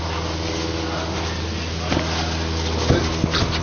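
A few soft thumps and scuffs of a West Highland white terrier puppy knocking a soccer ball about on grass, starting about two seconds in with the strongest thump a little after three seconds, over a steady low hum.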